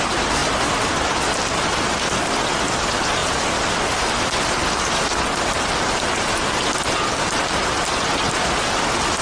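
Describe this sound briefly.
Steady rain falling: an even hiss dotted with many small drop ticks, with no let-up.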